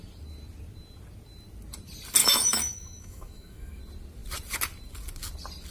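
Metallic clinks from a motorcycle drive chain and tool being handled. There is one loud clank with a short ring about two seconds in, then a few lighter clicks near the end.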